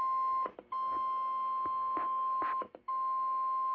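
Emergency alert tone on a radio broadcast: a loud, steady single tone near 1 kHz sounding in long beeps of about two seconds, with two short breaks, announcing a National Weather Service severe thunderstorm warning. A faint hiss swells briefly in the middle.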